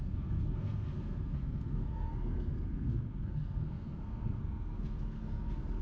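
Tram in motion, heard from inside the car: a steady low rumble of wheels on rails and running gear, with a faint thin whine and a few light rattles on top.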